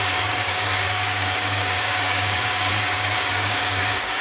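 Milwaukee portable band saw running steadily with a high motor whine, its blade cutting through metal clamped in a vise. The low hum under it drops out about four seconds in.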